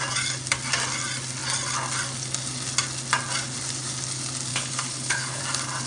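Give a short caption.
Sliced onion and ginger sizzling in hot oil in a stainless steel frying pan, browning.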